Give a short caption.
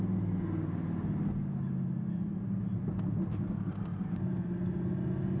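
Mercedes-Benz SLS AMG's V8 with a Capristo aftermarket exhaust, heard from inside the cabin while driving, its note rising and falling with the revs several times. It starts suddenly after a brief silence.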